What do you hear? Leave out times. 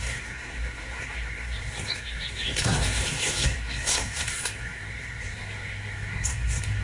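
Guinea pigs eating pellets from a bowl: faint crunching clicks.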